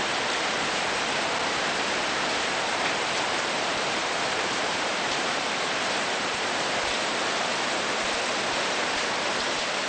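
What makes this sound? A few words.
rain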